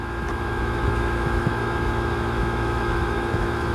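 A steady machine hum with several held tones over a low rumble, unchanging throughout.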